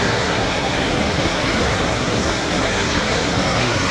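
Steady rushing noise of wind and lake surf on a beach, an even hiss with no distinct events.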